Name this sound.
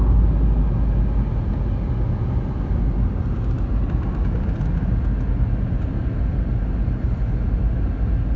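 car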